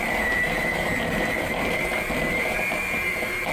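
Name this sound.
hand mixer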